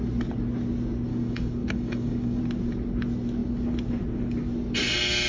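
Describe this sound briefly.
Steady electrical hum with scattered light clicks.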